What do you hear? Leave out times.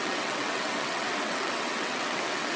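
Steady rushing air of a manual electrostatic powder coating booth while powder is sprayed from the hand gun, a constant even rush with no breaks.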